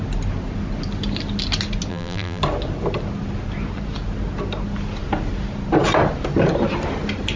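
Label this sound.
plastic toy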